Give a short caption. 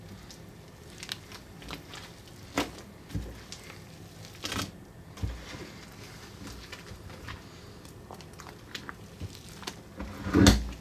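Wet, muddy slime of a crumbled earthen excavation block being lifted by hand and dropped back into a plastic bowl: scattered squelches and plops, about ten in all.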